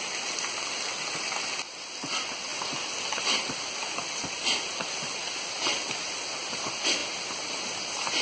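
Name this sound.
footsteps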